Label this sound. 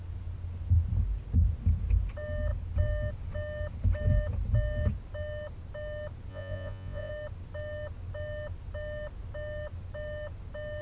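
car chime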